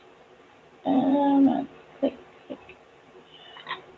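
A woman's drawn-out hesitant "uhh", then a short "like", with quiet room tone around them.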